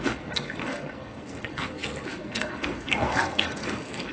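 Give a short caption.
Close-up eating sounds: fingers squishing and mixing biryani rice with gravy on the plate, along with chewing and sipping, heard as many small wet clicks and smacks.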